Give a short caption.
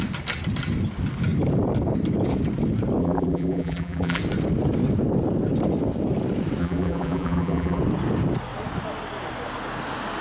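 Wind buffeting the camera microphone while riding a bicycle, with clicks and rattles.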